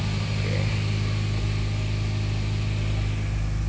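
Range Rover Velar's 2.0-litre four-cylinder engine idling in Park, a steady low hum heard from inside the cabin.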